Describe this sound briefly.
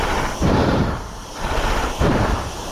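High-pressure jet-wash lance spraying water onto a motorcycle. The hiss and spatter of the water rise and fall several times.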